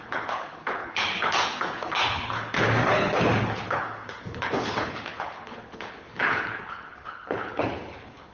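Table tennis rally: the celluloid ball clicks sharply off the rackets and table a few times a second. About two and a half seconds in comes the loudest, fuller noise as a player dives to the floor for the ball, and after that the clicks thin out as the point ends.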